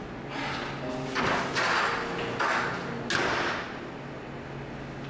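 A door being pushed open and then shutting with a sharp bang about three and a half seconds in, the bang ringing briefly, over a steady low hum.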